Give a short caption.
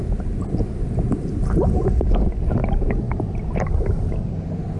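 Muffled water sloshing and gurgling picked up by a camera held underwater, with scattered knocks and clicks as a hand moves in the water.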